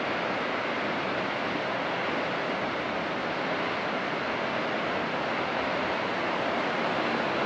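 Steady rushing of sea water and waves, an even wash with no distinct engine note.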